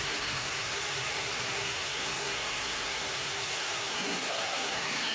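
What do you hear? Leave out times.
Woodworking machine motors running with a steady whine.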